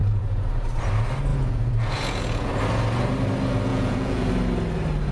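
Old truck's engine running, heard from inside the cab during a gear change: the steady note drops and shifts about a second in, with a short hiss about two seconds in, then settles back to its steady hum near the end.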